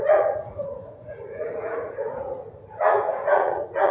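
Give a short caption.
Shelter dogs barking in the kennels.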